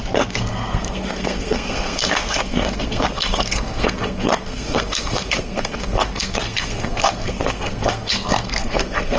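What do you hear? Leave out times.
Close-miked eating: biting, chewing and crunching through pieces of a sour-spicy, hand-deboned dish, with many small irregular wet crackles and clicks and a faint low hum beneath.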